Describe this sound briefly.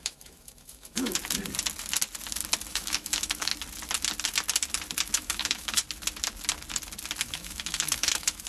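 Dry brush and twigs burning as kindling in a tandoor: a faint crackle that builds.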